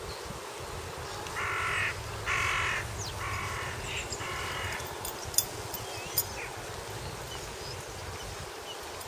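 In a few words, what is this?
crow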